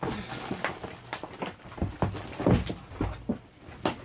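Cardboard kit box being opened and handled: card and paper rustling with scattered light taps, and one louder thump a little past the middle.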